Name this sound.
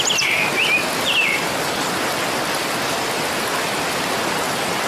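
bird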